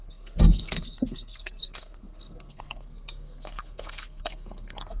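Crinkly rustling and short clicks of a snack bag being handled as a Cheeto is taken out and fed to a bulldog, in two spells: about half a second to two seconds in, and again around four seconds in.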